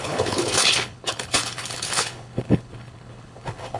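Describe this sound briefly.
A cardboard kit box being opened and tipped out, giving irregular knocks and scrapes, with plastic crinkling as a plastic-wrapped rolled canvas and bags of drills slide out.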